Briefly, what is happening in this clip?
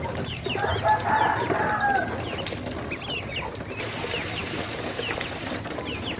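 A flock of ducklings peeping constantly, many short high peeps that fall in pitch.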